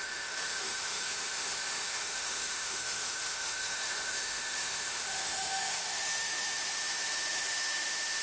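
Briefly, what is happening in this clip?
Two chainsaws.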